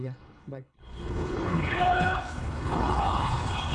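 A woman's speech cuts off about a second in, and busy street noise follows: a steady low rumble of road traffic with short bits of voices over it.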